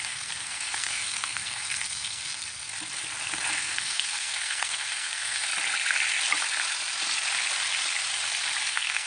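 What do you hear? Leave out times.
Rohu fish steaks shallow-frying in hot oil in a nonstick pan, a steady sizzle with occasional light clicks of a fork and spatula as the pieces are turned.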